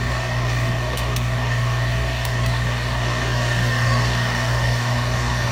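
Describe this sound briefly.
Cheap ultrasonic jewelry cleaner running with steel linear bearings soaking in its tank of alcohol and mineral spirits.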